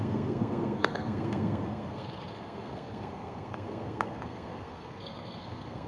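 Two sharp knocks of a croquet mallet striking a ball, about three seconds apart, over a steady low rumble, with birds chirping faintly.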